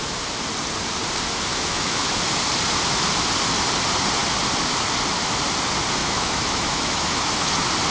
Lithuania, at Gimziskiai mound, wind drama
bush at the lake, some singing birds and then gust of wind arises...